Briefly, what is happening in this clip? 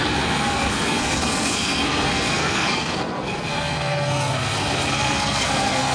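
Double-stack intermodal freight cars rolling past at speed: a steady rumble and clatter of steel wheels on rail, with thin wavering squeals from the wheels.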